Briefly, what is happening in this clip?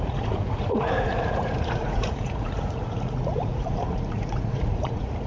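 Water splashing and trickling as a hooked catfish is landed in a landing net.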